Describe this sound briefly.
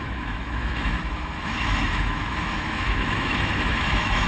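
Wind rushing over a helmet-mounted camera's microphone on a moving motorcycle, with the bike's engine running underneath.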